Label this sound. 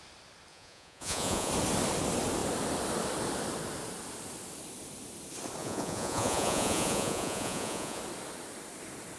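ocean waves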